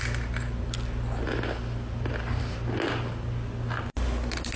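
Edible chalk being bitten and chewed: a few faint crunches, then a quick run of crisp crunching near the end, over a steady low hum.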